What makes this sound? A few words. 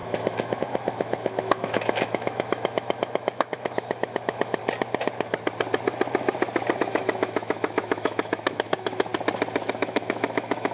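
pneumatic impactor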